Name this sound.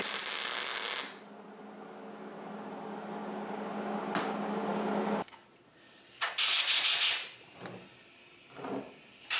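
welder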